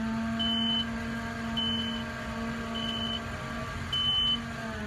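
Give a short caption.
Hydraulic hook-lift of a mini garbage truck running under load as it pulls a bin onto the bed.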